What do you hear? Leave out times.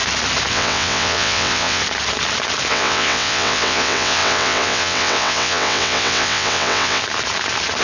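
Steady rain falling on bamboo leaves, a dense even patter of drops.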